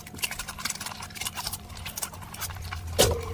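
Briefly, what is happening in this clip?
Close-miked eating sounds: wet chewing and smacking of oily mutton curry and rice, with many short sharp clicks, and squelching as the rice is mixed by hand.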